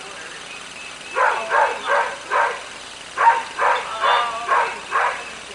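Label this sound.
dog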